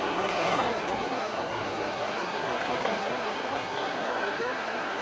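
Steady outdoor background noise with a low hum that fades out about two seconds in, and a faint high tone near the end.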